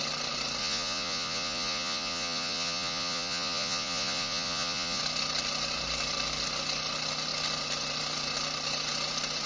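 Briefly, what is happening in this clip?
Small brass model Stirling engine running fast, its pistons and crank linkage making a steady, rapid mechanical rattle.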